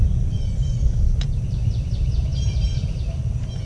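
A songbird singing in quick runs of repeated high notes over a steady low outdoor rumble, with a single sharp click about one and a half seconds in.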